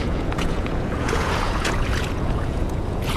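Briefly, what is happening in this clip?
Hands rinsing in shallow river water at the shore.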